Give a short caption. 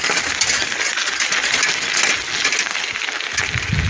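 Footsteps crunching through dry grass and dry fallen leaves, a dense run of small crackles and snaps.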